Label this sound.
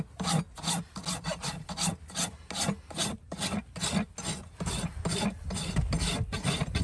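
hoof rasp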